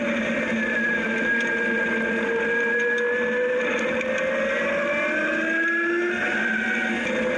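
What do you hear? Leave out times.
Zero DSR electric motorcycle's motor whining as it rides along a gravel road.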